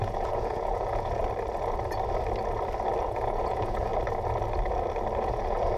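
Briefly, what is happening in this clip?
Mountain bike riding a dirt forest trail, heard from the rider's onboard camera: a steady rumble and rattle from the bike going over the ground, with scattered sharp clicks.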